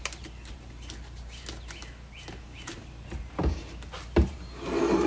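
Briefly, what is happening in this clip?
Light clicks, taps and rustles of EVA foam and plastic pieces being handled and pressed together on a wooden workbench.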